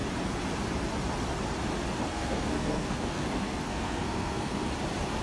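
Ocean surf: a steady, even rush of waves breaking on a sandy beach.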